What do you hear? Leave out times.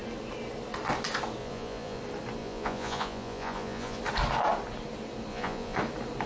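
Plastic child's knife chopping radishes on a plastic cutting board: faint, irregular taps and knocks as the blade hits the board.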